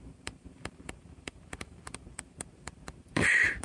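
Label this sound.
flipbook pages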